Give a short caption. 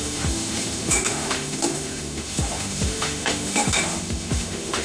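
Steel spatula stirring curry leaves and grated coconut in a stainless steel kadai, clinking and scraping against the pan at an irregular pace over a light sizzle of frying.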